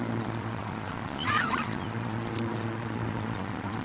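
A single short bird call, wavering in pitch, about one and a half seconds in, over a steady low hum.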